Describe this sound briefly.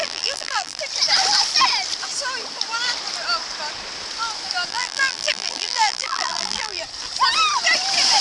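Water splashing in shallow sea water as children move around and climb into an inflatable dinghy.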